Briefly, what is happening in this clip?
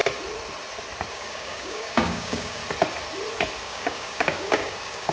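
A wooden spoon knocking and scraping irregularly against a plastic container and the rim of a stainless steel pot as pieces of salt cod are spooned in, over a faint steady sizzle of onion and garlic frying in olive oil.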